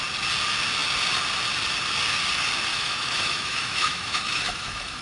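Steady hiss of a fire hose stream spraying water onto a burning house, fading away about four and a half seconds in, with a few short clicks near the end.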